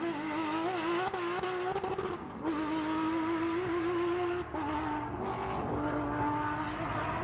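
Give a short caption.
Porsche 997 GT3 rally car's flat-six engine pulling away from a stage start at full throttle.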